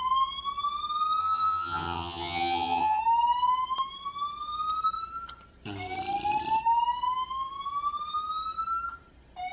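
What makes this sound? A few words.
fire alarm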